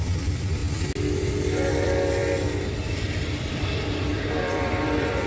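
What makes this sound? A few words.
train horn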